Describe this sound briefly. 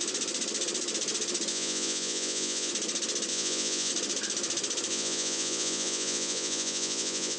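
Air-over-hydraulic 20-ton bottle jack's air pump running with a rapid, steady chatter as it pumps the press ram up under load.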